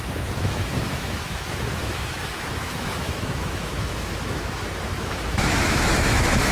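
Flash-flood water rushing down a street, a steady rushing noise with wind rumbling on the microphone. Near the end it becomes suddenly louder and harsher, a more violent torrent.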